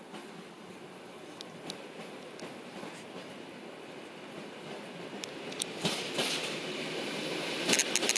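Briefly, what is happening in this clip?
Electric multiple-unit passenger train passing.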